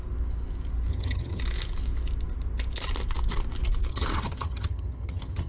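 The wrapper of a 2018 Topps Big League baseball card pack being torn open and crinkled in a few short rips, the loudest about two and a half and three and a half seconds in.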